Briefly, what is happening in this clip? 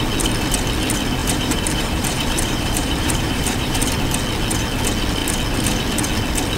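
A K'nex plastic model four-cylinder engine running steadily, its plastic rods and connectors clicking in a fast, even rhythm over a steady faint whine.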